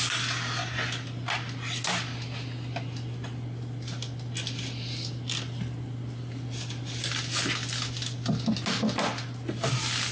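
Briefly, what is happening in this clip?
Handling noises as a plastic fuel tube and its fitting are taped and worked against a plastic jerry can: scattered light clicks and rustles.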